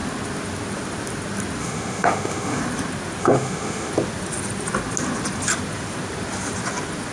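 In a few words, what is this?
paper handling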